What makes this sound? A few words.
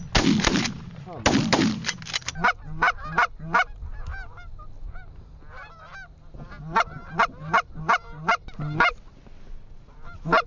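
goose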